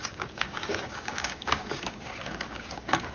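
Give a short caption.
Hands working on a radio-controlled truck chassis, fitting wires, plastic parts and adhesive tape: faint, scattered crinkling and rustling with many small clicks.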